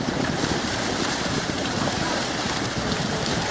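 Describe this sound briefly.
Hundreds of fish crowded in a drawn-in seine net, thrashing and splashing at the water's surface in a continuous, dense, loud splashing.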